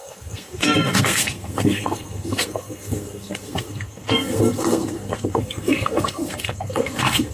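Spatula stirring and scraping through thick milky kheer in a metal pan, with irregular knocks and scrapes against the pan. The loudest comes about half a second in, with others about halfway and near the end.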